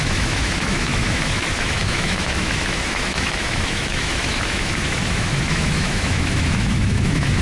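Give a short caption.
Steady hiss of wind through the forest canopy.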